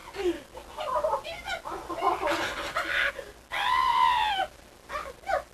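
Wordless shrieks and grunts from people struggling in a staged fight, then one long, high scream about three and a half seconds in that rises and then falls in pitch.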